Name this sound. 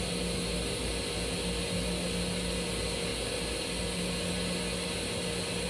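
train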